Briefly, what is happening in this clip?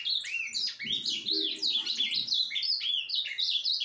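Caged ultramarine grosbeak (azulão) singing a long, rapid, rambling twittering warble.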